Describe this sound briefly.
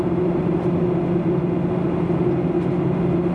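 Steady cabin drone of a Boeing 737-800 in flight: engine and airflow noise with a constant low hum.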